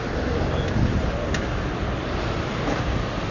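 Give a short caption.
Steady low rumble of town road traffic.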